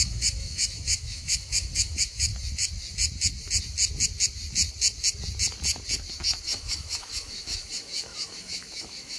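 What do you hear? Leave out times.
Cicada singing.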